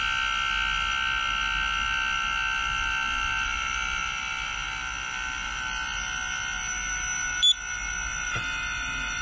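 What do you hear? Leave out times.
Electric tipping motor of a radio-controlled model dump trailer whining steadily as the loaded bed lifts.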